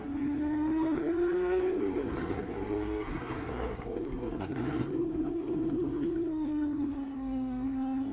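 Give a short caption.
Kawasaki ZX-6R Supersport racing motorcycle's inline-four engine heard from on board at speed, its pitch rising under acceleration and falling as the bike slows for corners, with a few short kinks in the note.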